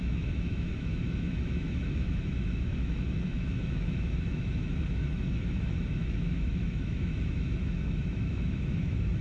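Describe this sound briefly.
Steady cabin noise of a jet airliner on descent, heard from inside the cabin.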